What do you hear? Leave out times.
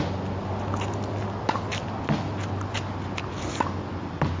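A tennis ball hit against a practice wall in a steady rally.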